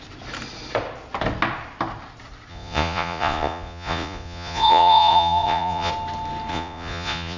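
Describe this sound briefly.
Plastic clicks and knocks of a car's electric radiator cooling fan assembly being worked down into place against the radiator.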